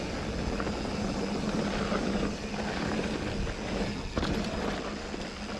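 Mountain bike being ridden along a trail: tyres rolling and wind rushing over the camera's microphone make a steady rush, with a low hum underneath and a few short knocks from the bike. The rush eases near the end.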